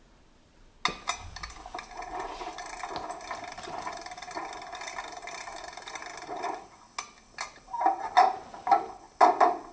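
Sound decoder of a Gauge 1 V 160 diesel locomotive model playing its extended preparation sequence through the model's speaker: a click about half a second in, then steady mechanical rattling and clicking, with several short loud bursts near the end.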